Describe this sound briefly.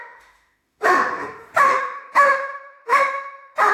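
Harlequin Great Dane puppy barking at a cat.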